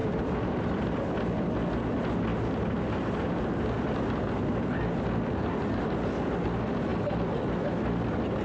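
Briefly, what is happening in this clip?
Earthquake simulator running its simulated quake: a loud, steady deep rumble like a passing train.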